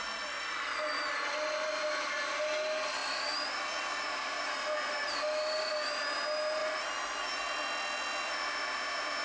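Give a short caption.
Kabolite K350 RC hydraulic excavator working its arm: the hydraulic pump whines, its pitch dipping and rising as the boom and bucket move, under the sound module's simulated diesel engine.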